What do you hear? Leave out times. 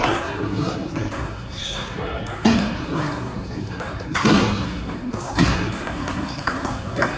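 Table tennis ball clicking sharply off the rubber paddles and the tabletop as it is hit back and forth, in short quick strings of strikes. Voices talk through the later part.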